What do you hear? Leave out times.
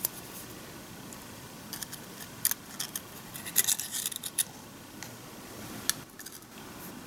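Foil baking cups crinkling and crackling in short bursts as they are peeled off tiny baked bread rolls, with small handling clicks between.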